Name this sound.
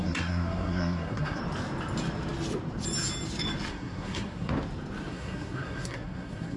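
impact wrench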